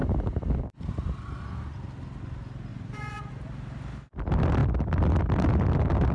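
Wind buffeting the microphone over a moving motorcycle's engine, in several short clips with abrupt cuts. In a quieter stretch in the middle the engine runs with a steady hum, and a short horn toot sounds about three seconds in.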